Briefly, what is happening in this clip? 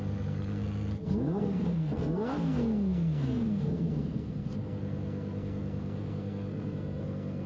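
Sports car engine idling.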